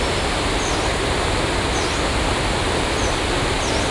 燦光寮遺跡, 雙溪區新北市 - Ancient ruins
In the mountains, Stream sound, Ancient ruins, the ancient trail
Sonu PCM D100 XY
New Taipei City, Taiwan, 5 November 2018